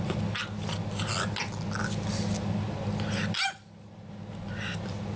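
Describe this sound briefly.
French bulldog puppy grumbling in short, scattered barks and yips, a cranky, complaining display.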